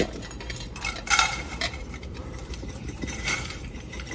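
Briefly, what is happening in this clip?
Dry freeze-dried sloppy joe chunks tumbling out of a glass jar into a nonstick skillet, an uneven rattle of pieces landing in the pan with scattered clicks.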